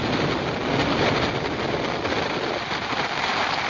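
Hurricane storm noise: strong wind gusting over a phone's microphone, with heavy rain and rushing floodwater under it, a steady, uneven roar.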